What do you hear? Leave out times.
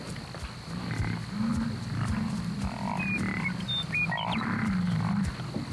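American bison grunting.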